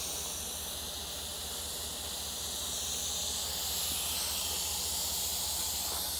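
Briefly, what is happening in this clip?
Air hissing steadily out of a pickup truck's tire through an automatic tire deflator screwed onto the valve stem, letting the tire down to about 18 psi for off-road driving. A low steady hum runs underneath.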